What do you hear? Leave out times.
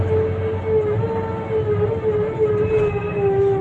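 A vehicle horn held in one long continuous blast, its pitch sagging slightly, over a steady low rumble of engine and road noise.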